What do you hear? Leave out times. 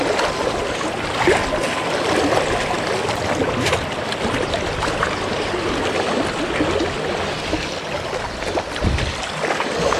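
River water rushing close by, with scattered splashes while a hooked brown trout is played and netted.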